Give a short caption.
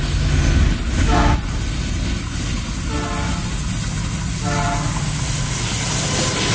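Diesel freight locomotives running toward and past at close range, their engines rumbling.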